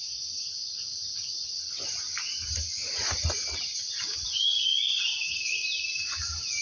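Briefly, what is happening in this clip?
Steady high-pitched chirring of insects, with a few short bird chirps over it and the soft thuds and rustle of footsteps through ground cover.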